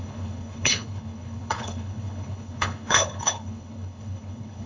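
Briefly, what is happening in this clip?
Kitchen utensils and dishes knocking and clinking against a wok and plates, a handful of separate sharp knocks, some with a brief ring, over a steady low hum.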